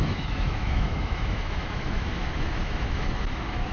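Yamaha New Vixion 150 cc single-cylinder motorcycle running at a steady cruising speed, its engine sound mixed with a steady low wind rumble on the action camera's microphone.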